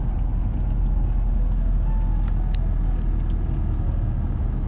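Loaded tractor-trailer driving on the highway: a steady low engine and road rumble, with a few brief light clicks or rattles.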